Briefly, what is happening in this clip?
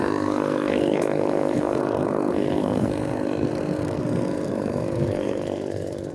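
A motorcycle engine running as it passes by.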